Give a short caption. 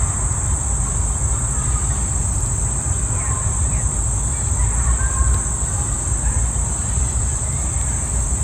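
Insect chorus in summer greenery: a steady, unbroken high-pitched buzz, over a low rumble.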